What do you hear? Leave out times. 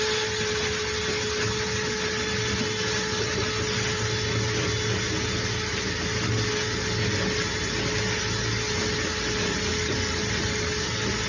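A few knocks and clicks.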